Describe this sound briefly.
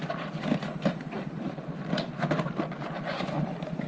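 The stiff white folded panel of a mini photo studio light box being handled and moved about: irregular rustling and scraping, with a few sharp clicks.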